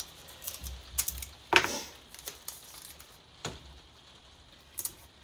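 Masking tape handled: pulled off the roll and pressed down along the edge of a sheet of paper on a board, giving scattered soft taps and crackles, the loudest about one and a half seconds in.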